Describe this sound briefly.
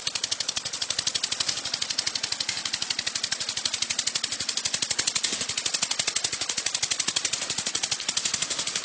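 Stationary diesel engine running steadily, driving a tubewell pump, with a fast, even exhaust beat. Water gushing from the pump's 6-inch outlet pipe splashes into a concrete tank.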